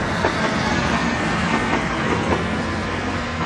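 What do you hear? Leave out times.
Seoul Metro Line 1 rheostatic-control electric train running past, its wheels clicking over the rail joints and the sound slowly growing louder.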